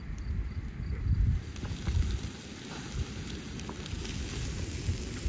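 Lamb and vegetable kebabs sizzling over a charcoal grill, a fine crackling hiss that grows louder about one and a half seconds in. Underneath is a low gusting rumble of wind on the microphone.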